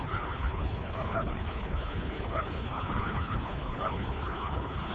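Geese honking: a flock calling over and over, short calls overlapping, over a steady low rumble.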